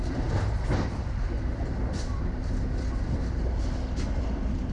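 Electric passenger train running along the line, heard from inside the car: a steady low rumble of wheels on rails, with a few faint sharp ticks.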